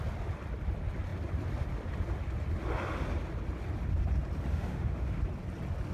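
Wind buffeting the microphone over open water, with waves washing by and a brief louder rushing hiss about two and a half seconds in.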